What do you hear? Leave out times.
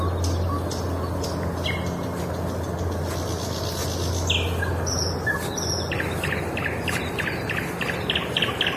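A songbird, which the uploader takes for a nightingale, sings in separate phrases of loud whistles and strings of rapid repeated notes, with short pauses between them. A low steady hum runs underneath.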